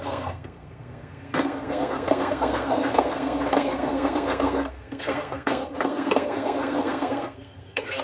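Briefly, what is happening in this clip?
Metal spoon scraping around the bottom of an aluminium pot while stirring hot milk with cornflour added. The rasping scrape comes in stretches with short pauses between them, and there are a few sharp clinks of the spoon against the pot.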